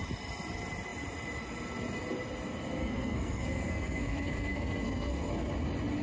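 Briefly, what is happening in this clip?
Southern Class 377 Electrostar electric multiple unit running along the platform: a steady rumble of wheels on rail.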